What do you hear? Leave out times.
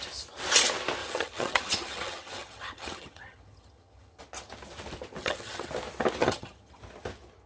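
Close-miked handling and tapping of gift items: bursts of clicking and rustling, with short pauses between.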